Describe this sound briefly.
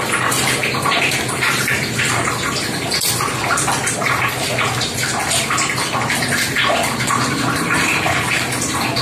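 Small splashes of water as dough balls are dipped in a tub of water, mixed with a scatter of light rustles and taps as they are rolled in sesame seeds and set down on plastic plates.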